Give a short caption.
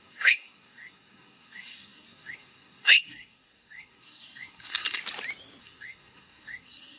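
Blue-faced honeyeaters bathing in a birdbath: a few short bouts of splashing and wing-beating in the water, with a bird chirping over and over in short rising notes and several sharp, loud calls.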